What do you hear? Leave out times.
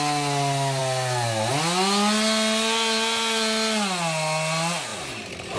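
Two-stroke chainsaw at full throttle making the back cut through a eucalyptus trunk above its face notch, the engine pitch dipping again and again as the chain bites and sinking lower under load.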